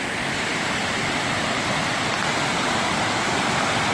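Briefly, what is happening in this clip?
The Selke river rushing steadily over rocky rapids, an even wash of water noise.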